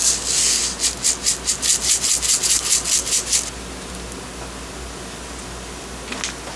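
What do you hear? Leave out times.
Sesame seeds being dispensed onto a rice bowl: a short rasp.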